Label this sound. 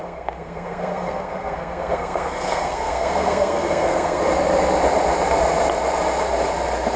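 off-road vehicle engine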